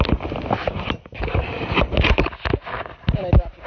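Close handling noise from the recording device being picked up and moved: a rapid, irregular run of loud knocks, clicks and rustles.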